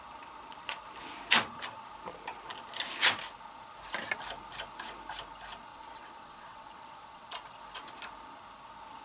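Steel latch needles of a Silver Reed SK280 knitting machine's ribber bed clicking as they are pushed forward into working position. Scattered ticks and a few sharper clacks, the two loudest about one and a half and three seconds in.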